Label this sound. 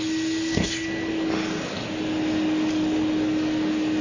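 shop vacuum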